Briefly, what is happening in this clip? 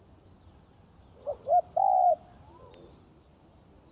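Spotted dove cooing.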